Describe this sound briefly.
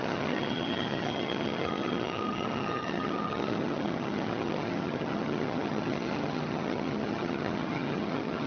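Sotetsu electric commuter trains: a departing train's motors whine, rising in pitch as it pulls away.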